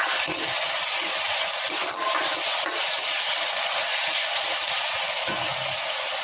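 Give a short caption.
Half-sautéed chopped onions and curry leaves sizzling in hot oil in an iron kadai, stirred with a steel spoon that scrapes across the pan.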